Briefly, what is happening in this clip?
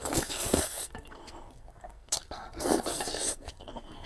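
Close-miked eating sounds of a person hurriedly eating spicy instant noodles and boiled eggs: chewing and biting, with several louder noisy bursts at irregular intervals.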